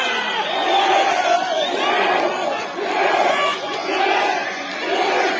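Crowd of voices shouting and cheering on a tug-of-war, the shouts swelling together in a rhythmic chant about once a second.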